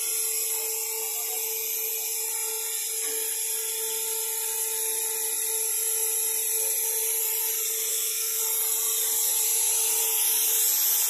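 Paper pulp molding machinery running steadily: a constant high-pitched whine over a loud hiss, with no change in speed.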